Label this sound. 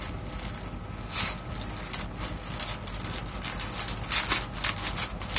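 card pack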